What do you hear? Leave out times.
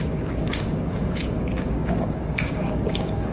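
Close-miked chewing of a mouthful of food: wet mouth smacks and sharp irregular clicks, with some crunch, over a faint steady hum.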